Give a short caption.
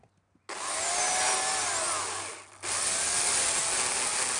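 Dolmar electric chainsaw cutting into a beech trunk: the motor's whine and the chain tearing through the wood.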